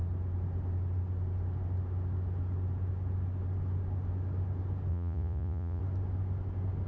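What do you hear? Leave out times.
Steady low in-cabin drone of a 2006 Honda Civic Si at highway cruise, about 60–65 mph: its K20Z3 four-cylinder engine and exhaust humming under tyre and road noise, with no revving or shifting.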